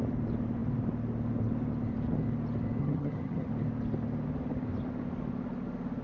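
Small canal tour boat's motor running steadily, a constant engine hum that eases off slightly near the end.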